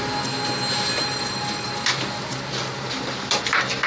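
Steady mechanical hum of ventilation or air conditioning inside a race hauler, with thin whining tones. A sharp click comes about two seconds in, and a couple of knocks come near the end.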